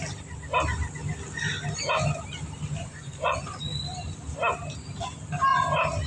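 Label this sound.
animal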